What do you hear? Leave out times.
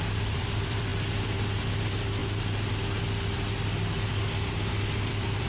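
Helicopter running steadily.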